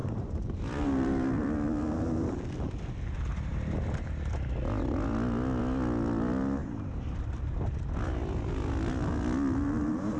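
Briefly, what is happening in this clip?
KTM motocross bike engine revving hard and dropping back again and again as the rider accelerates, shifts and rolls off around the track. Heavy wind buffets the helmet-mounted microphone underneath.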